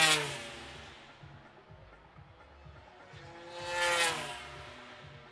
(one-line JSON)
{"title": "Towcester, UK - british motorcycle grand prix 2022 ... motogarnd prix ...", "date": "2022-08-06 09:55:00", "description": "british motorcycle grand prix 2022 ... moto grand prix free practice three ... zoom h4n pro integral mics ... on mini tripod ... plus disco ...", "latitude": "52.08", "longitude": "-1.02", "altitude": "158", "timezone": "Europe/London"}